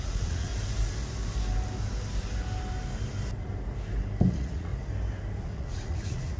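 Pancake batter sizzling as it hits a hot flat griddle pan, a steady high hiss that drops away sharply about three and a half seconds in. A single dull knock comes shortly after.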